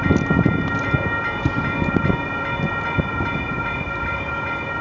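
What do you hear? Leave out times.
Electric light-rail train moving along a station platform: a low rumble with scattered wheel clicks under a steady high whine.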